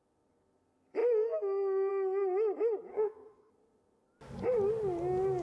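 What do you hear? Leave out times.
A dog howling: two long howls, each held on one pitch and wavering up and down before it ends.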